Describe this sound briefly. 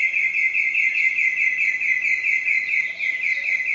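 Samyong songbird singing loudly and at length.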